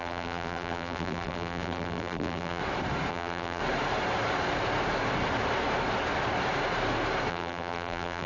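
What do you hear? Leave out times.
Diesel engines of a seven-car JR Central KiHa 85 series train, fourteen Cummins engines in all, roaring steadily as the train departs.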